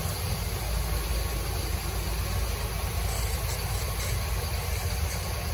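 Steady low rumble of road traffic, with engines of passing and idling cars.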